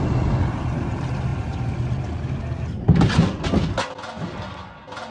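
Farm tractor's diesel engine running steadily, then a few loud knocks and rattles about two and a half seconds in, after which the engine sound drops away.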